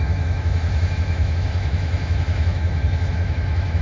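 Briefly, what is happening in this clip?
Autorack cars of a Norfolk Southern freight train rolling slowly through a curve during a shoving move.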